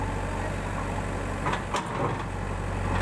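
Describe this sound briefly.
JCB 3DX backhoe loader's diesel engine running steadily while its backhoe bucket digs through mud and broken brick and concrete, with irregular knocks and scrapes from the bucket against the rubble.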